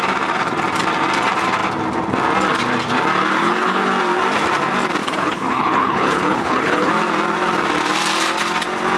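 Subaru Impreza rally car's turbocharged flat-four engine at full speed, heard from inside the cabin. The revs climb and fall again and again through gear changes and lifts, with a clear drop about three and a half seconds in.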